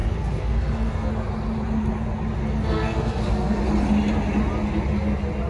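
Steady low rumble of a running vehicle engine with a constant hum, unbroken throughout, with faint voices mixed in.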